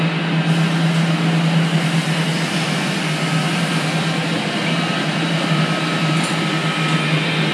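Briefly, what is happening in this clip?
BN5-12 progressive cavity pump and its drive motor running steadily at about 300 RPM, pumping thick 4000 cSt HiTEC oil, with a constant low hum.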